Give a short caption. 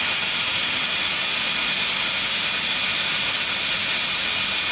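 Jet aircraft turbine whine on an airport apron: a steady hiss with a high, even tone.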